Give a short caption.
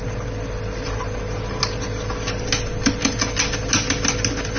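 Small knife clicking and scraping on a fish as it is gutted and cleaned by hand.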